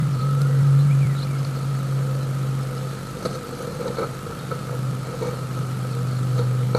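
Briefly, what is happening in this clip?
Steady low electrical hum and a thin high whine from a nest-box camera's microphone.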